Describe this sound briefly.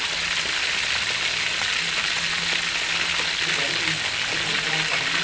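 Pork belly and chicken pieces frying in hot oil, a steady crackling sizzle.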